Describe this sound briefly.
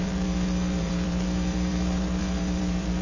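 Steady low electrical mains hum with a buzz above it, unchanging in pitch and level.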